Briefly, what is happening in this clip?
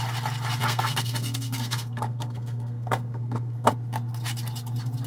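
Hands rolling and pressing soft yeast dough balls on an oiled countertop.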